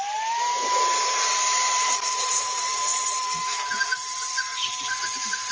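NUUK REN GO cordless mini vacuum cleaner switched on in blower mode. Its motor whine rises in pitch over about a second, then settles into a steady high whine over a rush of air.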